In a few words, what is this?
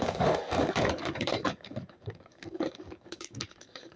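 dog food bag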